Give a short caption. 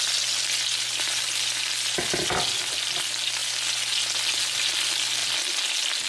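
Seasoned, breaded fish fillets sizzling in shallow oil in a nonstick skillet.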